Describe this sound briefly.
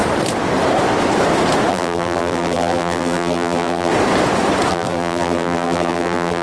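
Steady rushing outdoor noise, with a few faint clicks.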